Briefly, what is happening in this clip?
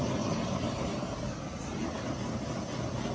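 Handheld gas blowtorch flame running with a steady hiss as it melts grated cheese on a foil tray.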